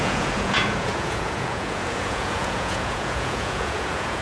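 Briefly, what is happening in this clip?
Road traffic on a four-lane city street: a steady wash of passing cars.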